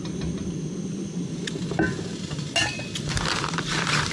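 Gas camp stove burner running with a steady low roar, with two sharp metallic clinks of dishware about two seconds in and again just under three seconds in, then a crackling hiss near the end.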